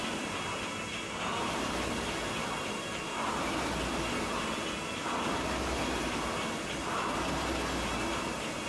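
Concept2 air rower's flywheel fan whooshing in surges, one surge about every two seconds with each drive stroke.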